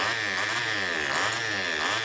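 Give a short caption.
Cox .049 model diesel engine being spun up to start, a loud buzzing run whose pitch wobbles before settling, nearly catching without running properly.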